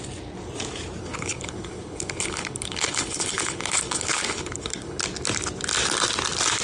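Wrapper of a 2021 Panini Prizm baseball card bonus pack torn open and crinkled by hand. After a quiet start, a quick run of sharp crinkles and tearing begins about two seconds in.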